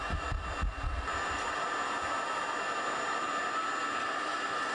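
A 12-gallon ShopVac running steadily with a high whine, sucking dust through its hose into a Dust Deputy cyclone separator. A few low rumbling bumps in the first second and a half.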